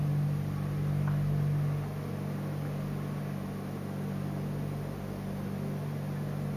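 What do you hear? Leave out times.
A steady low machine hum made of a few held pitches, swelling slightly a couple of times.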